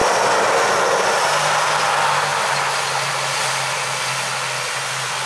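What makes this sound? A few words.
turboprop airliner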